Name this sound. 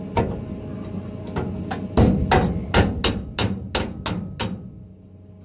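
hammer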